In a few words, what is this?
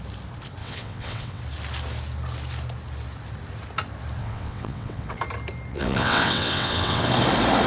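air conditioner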